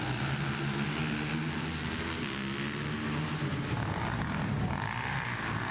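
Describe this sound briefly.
Engines of several sport quads racing on a dirt motocross track, revving up and down as the riders accelerate and back off over the jumps.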